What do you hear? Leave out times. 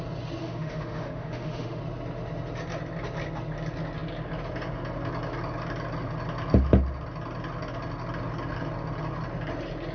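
Drill press motor running steadily while the bit is fed down into a cherry board, with the scratchy noise of the bit cutting wood. Two sharp knocks in quick succession come late on.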